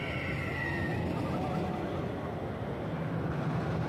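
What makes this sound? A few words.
roller coaster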